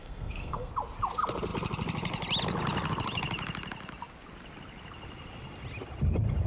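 Rainforest ambience: birds giving short sweeping chirps and one rising whistled call, over a creek's running water. Low rumbling bursts, like gusts or water surging, come in near the end and are the loudest part.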